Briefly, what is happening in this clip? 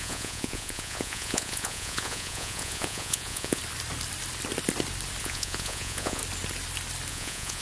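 Steady rain, a constant hiss with many separate drops landing close by, over a faint low rumble.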